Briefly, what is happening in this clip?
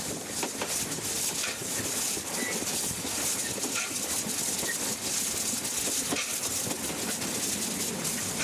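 Narrow-gauge steam train hauled by locomotive 101 running along the line: a loud, steady rolling rush and hiss.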